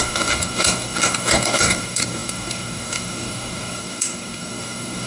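A quick, irregular run of light metal clicks and clinks for about three seconds, then one more click a little later, as the shotgun barrel is set into a steel bench vise and the vise is tightened to compress the ejector and its spring.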